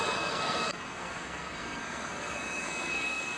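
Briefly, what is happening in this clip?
Jet engine noise.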